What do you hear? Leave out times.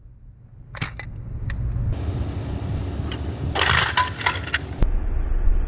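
6mm Pro Shop airsoft hand grenade going off in a few cut-together clips: short sharp cracks and clatter.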